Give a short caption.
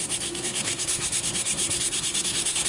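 Hand-held steel wire brush scrubbing rust off a 1996 Jeep Grand Cherokee's wheel hub in rapid back-and-forth strokes.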